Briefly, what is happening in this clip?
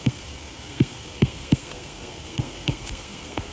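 A stylus tip tapping and clicking on a tablet's glass screen while handwriting.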